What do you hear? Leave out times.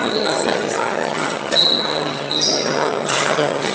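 Celluloid-type table tennis balls clicking sharply off paddles and tables in rallies, many short hits scattered throughout, over a steady murmur of many voices in a large hall.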